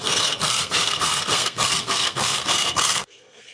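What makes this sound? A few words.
hand saw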